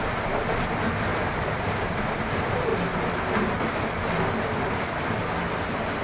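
Turmeric-and-salt-coated hard-boiled eggs frying in hot oil in an aluminium kadai, a steady sizzling hiss.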